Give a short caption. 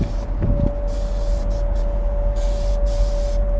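Aerosol spray-paint can hissing in repeated bursts, short and longer, as letters are sprayed onto a wall. A steady low rumble and a thin constant hum run underneath.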